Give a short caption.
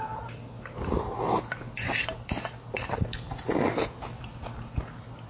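Spoon clicking against a small bowl while broth is sipped, with several short slurps.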